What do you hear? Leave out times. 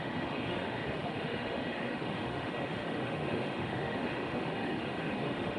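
Steady mechanical whir of a parked high-speed train's cooling and air-conditioning equipment: an even rushing hum with several thin, steady high whining tones over it.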